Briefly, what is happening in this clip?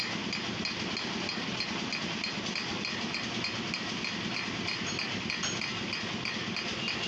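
Metal lathe running, spinning a spoked motorcycle wheel mounted in its chuck: a steady mechanical drone with a fast, even ticking rattle on top, as when a rim is being trued.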